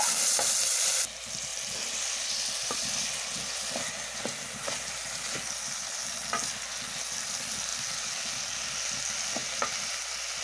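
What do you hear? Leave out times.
Hot oil sizzling and crackling in an aluminium pot as a seasoning lump is stirred with a wooden spoon.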